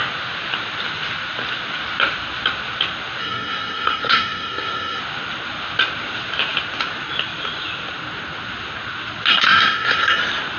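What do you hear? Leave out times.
Sharp metallic clicks and clinks of snap-ring pliers and a screwdriver against the steel clutch drum of a Perodua Viva Elite automatic transmission as its retaining snap ring and piston parts are worked loose.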